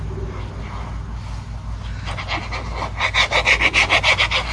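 Hands rubbing a paper layer down onto a tag to stick it, a quick run of rasping strokes about six a second starting about two seconds in, over a low steady hum.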